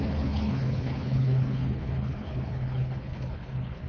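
A low, steady mechanical drone like a running motor or engine, with a hum that holds one pitch and wavers slightly in strength.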